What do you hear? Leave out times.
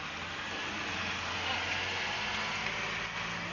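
A motor vehicle's engine running with a steady low hum over a haze of road noise.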